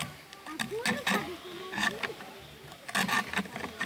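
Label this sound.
children's voices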